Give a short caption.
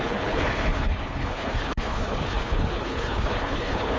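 Heavy earthmoving machinery engines running steadily.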